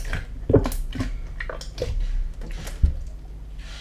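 Soft pudding-textured water slime being worked by hand, giving irregular sticky clicks and wet squelches, with a couple of sharper pops.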